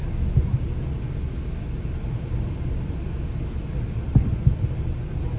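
Distant fireworks booming, heard muffled from inside a car as a few low thuds about half a second in and again a couple of times about four and a half seconds in, over a steady low rumble in the car.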